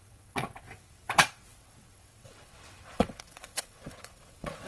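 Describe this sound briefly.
Sparse handling noises.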